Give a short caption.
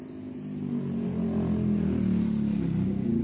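Isuzu vehicle's engine running and revved.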